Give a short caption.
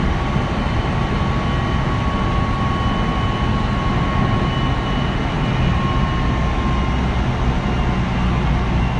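Meitetsu 3100-series electric train running on the line, heard from on board: the low rumble of wheels and traction motors with the thin whine of its Toshiba IGBT-VVVF inverter, which slowly shifts in pitch.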